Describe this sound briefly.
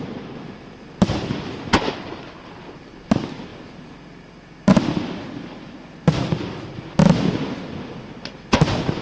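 Aerial fireworks shells bursting one after another.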